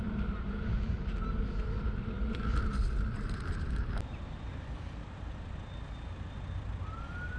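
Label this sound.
ambulance siren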